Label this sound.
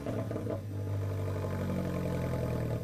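car engine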